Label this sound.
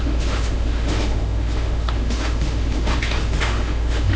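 chewing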